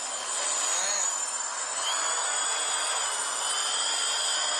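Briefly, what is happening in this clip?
Gaui 330X-S quadcopter's four electric motors and propellers buzzing, with a steady high whine over them. The sound grows louder as it comes in close and hovers low over the grass, and its pitch wavers up and down as the throttle is adjusted.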